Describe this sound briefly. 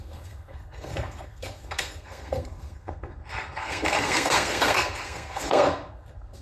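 Handling sounds from a Bosch BGS21X320 bagless canister vacuum that is switched off.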